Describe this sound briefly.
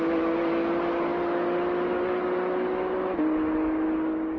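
Porsche 718 Cayman GT4 RS's naturally aspirated 4.0-litre flat-six at full throttle, accelerating hard away.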